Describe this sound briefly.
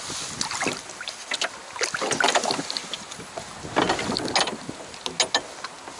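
Irregular light knocks and clicks of handling in a small wooden-sounding rowboat.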